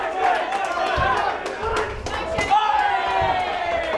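Spectators and cornermen shouting and yelling over one another during a fight, with a few sharp smacks of strikes landing.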